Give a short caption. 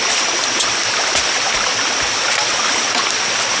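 Steady running-water hiss.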